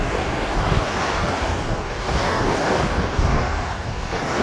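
Small waves washing over a rocky shoreline, with wind buffeting the microphone; the sound cuts out abruptly near the end.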